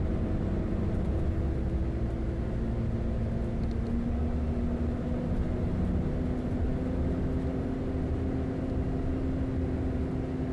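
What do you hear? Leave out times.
Double-decker bus engine running on the road.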